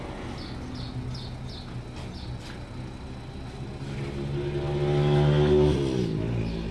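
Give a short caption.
A motor vehicle passing along the street: its engine grows louder.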